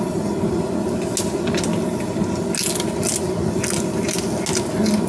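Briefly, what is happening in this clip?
A cat eating from a small plate: a run of sharp crunchy clicks of chewing and the plate shifting.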